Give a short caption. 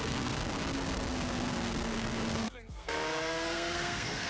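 Kawasaki ZX-10R inline-four race bike engine at high revs under loud wind rush.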